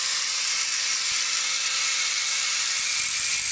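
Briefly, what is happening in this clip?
Electric angle grinder running steadily with a constant whine and hiss, its disc grinding the cutters of a chainsaw chain to sharpen them.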